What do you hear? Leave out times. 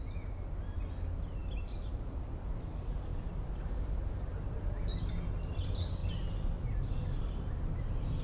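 Outdoor ambience of birds chirping: many short, scattered calls, high-pitched, over a steady low rumble.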